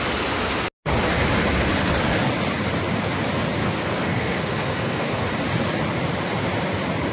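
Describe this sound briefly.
Floodwater rushing.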